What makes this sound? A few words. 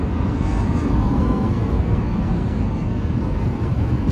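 traffic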